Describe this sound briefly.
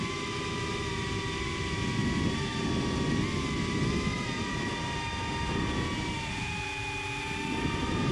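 Small FPV drone's electric motors and propellers whining, recorded on board, the pitch rising and falling with the throttle.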